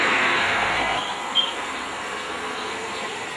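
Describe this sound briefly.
Roadside ambient noise with voices in the background.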